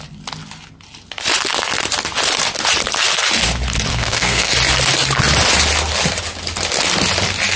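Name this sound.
plastic bag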